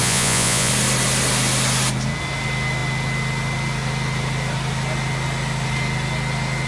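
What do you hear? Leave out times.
A pressure washer wand sprays a high-pressure jet of water onto concrete pavement, a loud steady hiss over the steady drone of the unit's engine.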